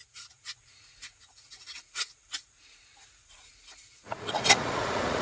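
Wooden stick scraping softened stripping gel and old paint off a cast-iron block plane body, giving soft, scattered scrapes and clicks. About four seconds in, a louder steady hiss starts and runs on.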